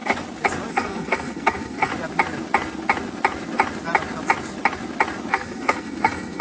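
Cunewalder single-cylinder hopper-cooled diesel stationary engine idling very slowly and evenly, a sharp knock with a short ring at each firing, about three a second.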